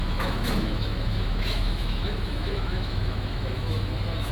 Lüdao Township, Taitung County - In the Street
In the Street